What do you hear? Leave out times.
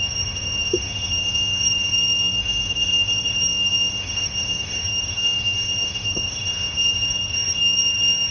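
Cicadas singing in a steady, unbroken high-pitched drone.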